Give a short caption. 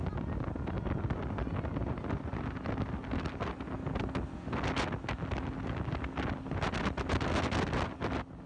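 Passenger boat's engine running steadily under a continuous rush of wind and water, with a low hum. Wind buffets the microphone and the phone scrapes against clothing in repeated crackling bursts.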